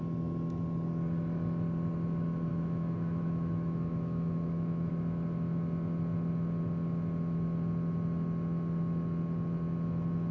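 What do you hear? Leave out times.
A Boeing 777-200ER's turbofan engines heard from a window seat in the cabin during the climb after takeoff.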